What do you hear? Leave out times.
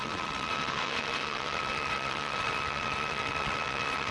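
Helicopter in flight, heard from inside the cabin.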